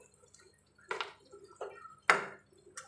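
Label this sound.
stirring spoon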